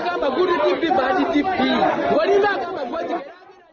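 Voices talking continuously, the sound fading out near the end.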